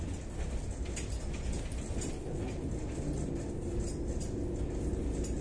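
Cabin noise of a Kyiv-12.03 trolleybus running at speed: a steady low rumble from the road and running gear, with frequent small rattles from the body.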